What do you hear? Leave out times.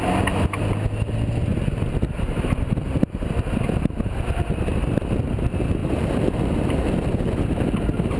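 Subaru WRX's turbocharged flat-four engine revving.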